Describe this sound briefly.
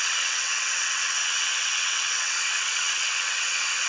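Darice embossing heat tool running steadily, a fan-driven hiss of hot air with a faint motor whine, as it melts holographic embossing powder.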